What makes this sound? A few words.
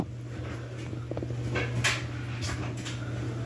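hum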